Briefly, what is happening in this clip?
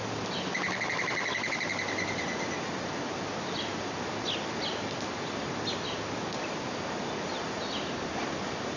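Sparrows and finches chirping around backyard seed feeders: short high chirps scattered throughout over a steady outdoor hiss.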